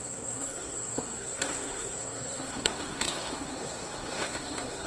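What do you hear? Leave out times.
Forest ambience of insects: a run of short repeated chirps.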